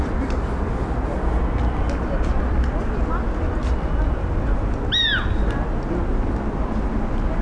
cemetery, novigrad, croatia - sounds at night with small owl
singing from afar, people, steps, cat ...